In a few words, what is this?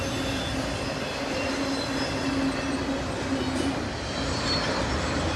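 freight train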